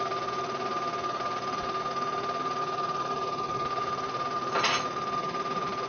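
CNY E900 computerized embroidery machine running a test stitch, its needle and moving hoop giving a steady mechanical hum with a high-pitched whine. A brief scratchy noise about four and a half seconds in.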